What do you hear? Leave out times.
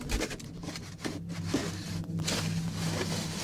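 Footsteps crunching through snow, with irregular scrapes and rubs from the phone being handled, over a steady low hum.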